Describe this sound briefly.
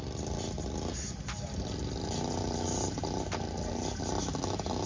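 An ATV engine revs hard, its pitch rising and falling unevenly, while the quad sits stuck in a mud hole with its wheels spinning in the mud.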